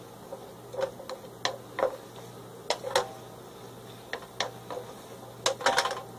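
Spatula tapping and scraping against a stainless steel skillet as vegetables are stirred, in irregular short knocks with clusters of quick taps.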